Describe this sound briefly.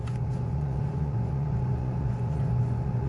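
Steady low machine hum with several constant tones, unchanging throughout, with a few faint sharp ticks here and there.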